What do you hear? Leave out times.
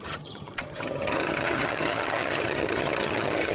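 A sharp click.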